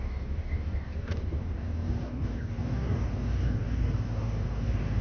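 Truck's diesel engine and road noise heard from inside the cab while driving, a steady low rumble with a single click about a second in.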